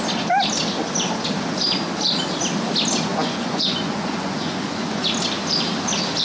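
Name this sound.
puppy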